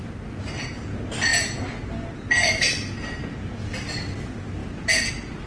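Scattered clinks of dishes and glassware, several short ringing knocks a second or two apart, over a low steady room hum.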